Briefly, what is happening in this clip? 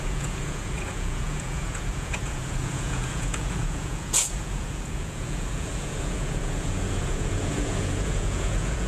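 Steady low rumble of road traffic.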